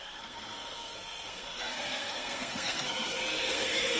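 Electric motor and gear whine of a radio-controlled scale crawler truck driving along a dirt trail, getting louder about halfway through as it passes close by.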